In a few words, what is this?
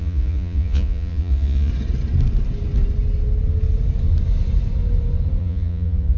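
car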